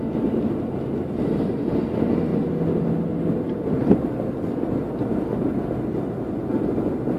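Steady rumble of a moving car's engine and tyres heard from inside the cabin, with a single short knock about three and a half seconds in.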